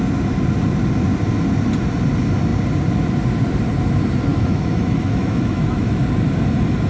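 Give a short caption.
Steady airliner cabin noise on the approach: a dense, unchanging drone of engines and airflow, with a few faint steady tones over it.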